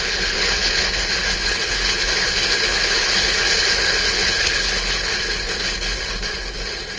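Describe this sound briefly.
Porsche 911 (996) flat-six engine pulling the car up through the revs.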